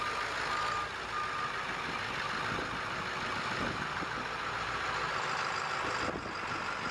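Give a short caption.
A 1998 International dump truck's T444 7.3-litre V8 diesel running as the truck is driven, with its backup alarm beeping steadily at one pitch while it reverses.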